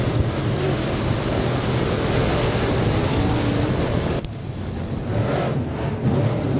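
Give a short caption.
Super late model dirt race car's V8 engine and chassis noise heard from inside the cockpit, running continuously.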